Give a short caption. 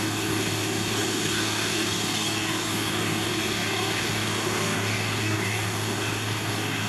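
Diesel engine of a Dresser motor grader running steadily as the grader works the dirt, with a constant low hum.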